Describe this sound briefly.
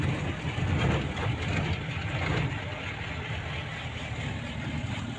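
Steady engine drone and road noise heard from inside a moving vehicle's cabin, with the side window open.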